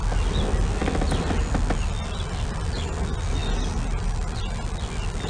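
Steady outdoor background noise with faint, scattered bird chirps in the distance and a few small clicks.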